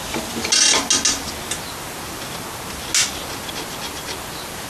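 Sharp metal clicks and clanks from a lathe chuck being handled, with an aluminium workpiece in its jaws: a short rattling cluster about a second in, then a single sharp click after about three seconds.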